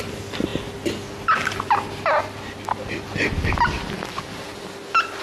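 Fennec fox kit giving short, high squeaks that fall in pitch, about half a dozen at irregular intervals, with a longer pause before the last one.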